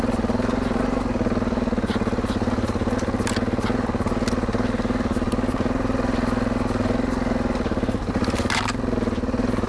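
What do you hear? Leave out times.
Yamaha Ténéré adventure motorcycle's engine running at nearly steady revs under way, with scattered clicks and crunches of stones under the tyres.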